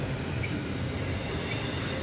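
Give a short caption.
CSX double-stack intermodal train passing at steady speed: the well cars' steel wheels rumbling and clattering over the rails, with thin high wheel squeals at times.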